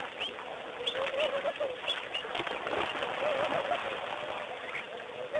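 Doves cooing in a repeated wavering phrase, with short higher bird chirps over it and some water splashing.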